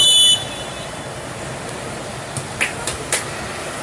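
Referee's whistle: one short, shrill blast of about half a second, stopping play.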